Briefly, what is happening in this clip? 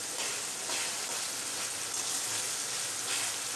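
Chopped tomatoes sizzling in hot oil in a metal kadai, stirred with a slotted metal spatula that scrapes and clicks against the pan, with a few sharper knocks of the spatula.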